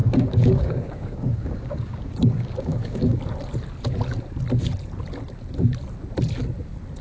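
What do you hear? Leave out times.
Small waves lapping and slapping irregularly against the hull of a sit-on-top kayak, with wind buffeting the microphone.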